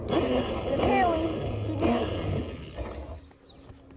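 Unclear voices over a loud rushing, rumbling noise, which drops away about three seconds in.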